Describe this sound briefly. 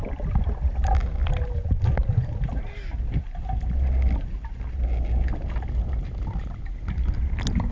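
Underwater sound picked up by a GoPro in its housing during a freedive.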